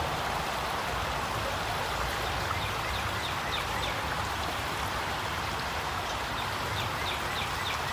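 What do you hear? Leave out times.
Water running and trickling steadily in a garden pond.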